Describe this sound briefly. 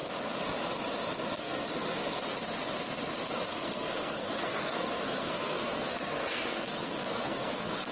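Handheld butane kitchen torch burning with a steady hiss as its flame sears beef nigiri on a metal tray.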